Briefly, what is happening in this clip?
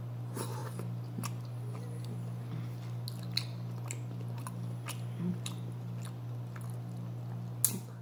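A person chewing and biting food eaten by hand (grilled pork, corn and noodles), with scattered small wet clicks and smacks of the mouth and fingers.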